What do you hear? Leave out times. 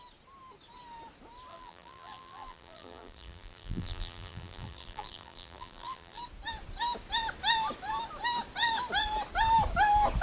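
Dogs whimpering and whining: long strings of short, high squeaky whines, quick one after another.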